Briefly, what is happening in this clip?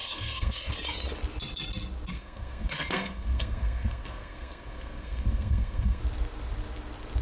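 A utensil stirring and scraping inside a stainless steel pot of boiling cocoa-sugar mixture.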